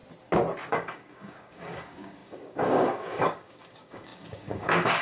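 Cardboard shipping box being shifted and its flaps handled: a few short scraping knocks and rubs of cardboard, the loudest near the end.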